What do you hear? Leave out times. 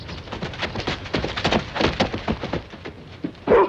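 A quick run of crackling footsteps through dry leaf litter and undergrowth.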